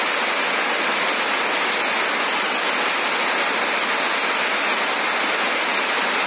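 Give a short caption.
Heavy rain falling on corrugated metal roofs, with water pouring off the roof edges.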